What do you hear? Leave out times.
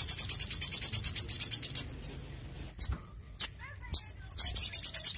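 Caged male sunbird singing.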